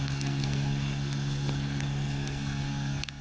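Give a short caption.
Outboard motor driving a hydrofoil boat at a steady speed, one even engine note throughout.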